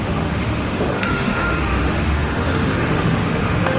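Steady low background rumble of a busy restaurant's room tone, with a faint click about a second in.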